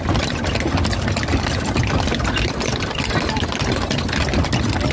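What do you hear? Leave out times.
Continuous fast rattling and clattering of a horse-drawn carriage rolling along a paved road.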